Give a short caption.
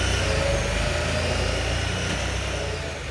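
Engine running with a steady, loud low rumble; a fainter whine rises and falls over it late on.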